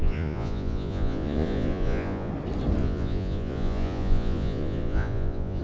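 Wind buffeting the microphone over surf washing against the rock ledge below: a steady, rushing noise heaviest in the low end.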